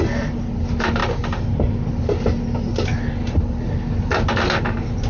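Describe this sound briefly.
Light knocks and rattles from a mini basketball hoop hung over closet doors.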